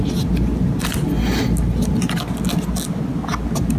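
Pages of a coin binder being handled and turned: scattered small clicks and rustles with a brief swish of the page about one and a half seconds in, ending in a sharp tap.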